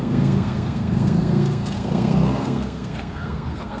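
A motor vehicle engine running, louder over the first three seconds and then fading.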